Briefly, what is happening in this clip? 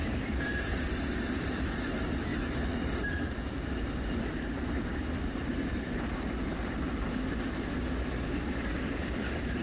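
SBB Cargo Re 482 electric locomotive and its intermodal container train rolling past, a steady rumble of wagon wheels on the rails.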